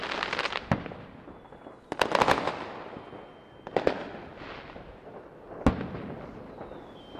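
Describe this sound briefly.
Many fireworks going off at once and overlapping: a continuous run of bangs and crackling pops.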